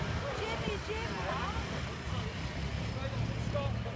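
Vehicle engines idling as a low, steady rumble, with people's voices talking and calling over it.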